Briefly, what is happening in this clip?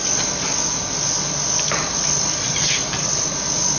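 Metal spatulas tapping and scraping on a stainless ice-cream roll cold plate as they chop and gather ice cream.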